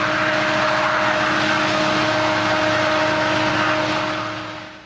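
Empty BNSF coal train rolling past out of sight: a steady rumble of wheels on rail with a steady droning hum, fading out near the end.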